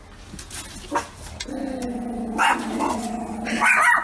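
Small dog growling low and steadily from a little under two seconds in, a warning growl, with sharp barks breaking in: one about two and a half seconds in and two quick ones near the end.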